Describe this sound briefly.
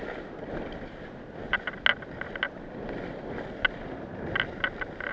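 Skis sliding and scraping over tracked, lumpy off-piste snow: a continuous rushing hiss with repeated clusters of sharp clicks and rattles as the skis clatter over the bumps.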